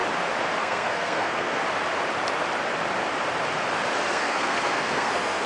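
Steady hiss of wind blowing through the surrounding bushes and grass, even and unbroken, with no calls or footsteps.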